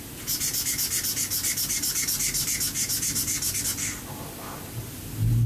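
Felt-tip marker scratching on paper in rapid back-and-forth strokes, colouring in a shape, faint, for about three and a half seconds. A low hum starts near the end.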